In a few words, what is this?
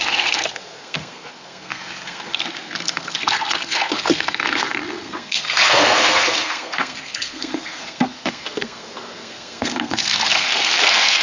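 pouring water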